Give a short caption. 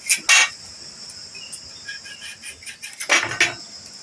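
Crickets chirping in a steady high-pitched drone, over scattered knocks and scrapes of hands working a knife as a chayote squash is peeled over a steel plate.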